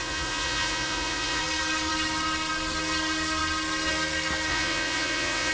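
Small battery-electric RC scale helicopter (UXIANG/YXZNRC F09-S UH-60 Black Hawk, 425 mm rotor) hovering: a steady, high-pitched electric motor and rotor whine.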